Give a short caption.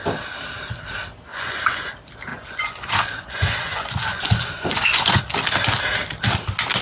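Hand kneading flour and water into a stiff dough in a glass bowl.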